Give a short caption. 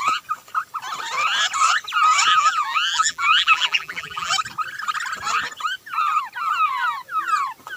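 A flock of small birds chattering.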